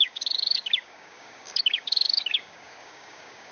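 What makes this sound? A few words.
songbird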